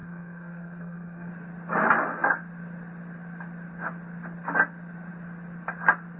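Steel bending-brake leaf and end plates handled on a steel bench: a short scrape about two seconds in, then several sharp clinks and knocks as the parts are shifted into alignment, over a steady low hum.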